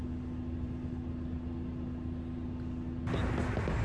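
A steady low hum with one constant tone. About three seconds in it gives way abruptly to a louder outdoor rush of noise, with a few sharp pops in it.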